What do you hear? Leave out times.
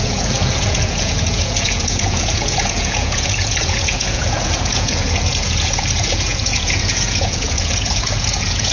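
Steady trickling and splashing of water in a koi pond, from falling water and koi churning at the surface.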